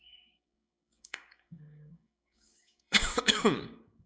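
A man's short burst of laughter near the end, the loudest sound, with the pitch falling. Before it, a single sharp click and a brief low hum.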